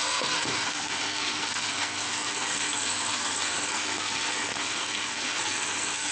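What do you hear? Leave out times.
Boneless chicken pieces in a green masala coating frying in olive oil in a lidded pan.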